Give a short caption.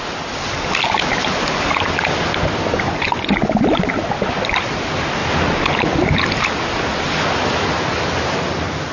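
Steady wash of ocean surf heard from right at the water's surface.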